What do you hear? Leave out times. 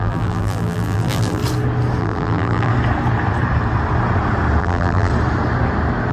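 Steady road traffic rumble, continuous and even throughout.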